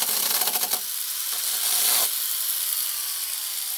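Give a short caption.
A small chainsaw cutting through sang mon bamboo culms near the ground, running in on-and-off bursts with short pauses between cuts.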